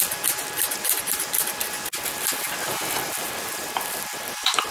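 Small scissors snipping stray sphagnum moss strands off a moss ball: a quick run of crisp snips over the first couple of seconds, then a few more near the end.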